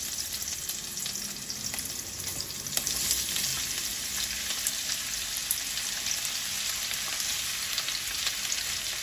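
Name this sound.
frying oil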